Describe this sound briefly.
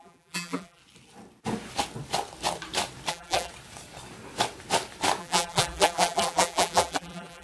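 A metal spoon clinking and scraping in a bowl as sliced fruit is stirred with sugar and starch.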